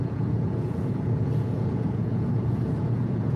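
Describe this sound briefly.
Steady low rumble of a car's running engine and the surrounding traffic, heard from inside the cabin of a car crawling in a traffic jam.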